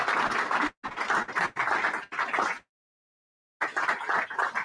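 Audience applauding with a dense patter of claps, which cuts off to dead silence twice, briefly about a second in and for about a second in the middle.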